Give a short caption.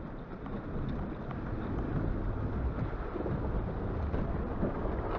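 Suzuki Jimny JB74 fording a river: water rushing and splashing against the body and underside as it drives through.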